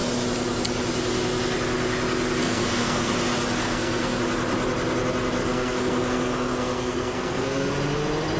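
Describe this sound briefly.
Sewer jetter truck's engine and high-pressure water pump running steadily under load.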